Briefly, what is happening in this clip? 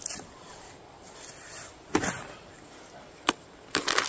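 Plastic food bag crinkling and rustling in short, scattered bursts as it is handled and opened.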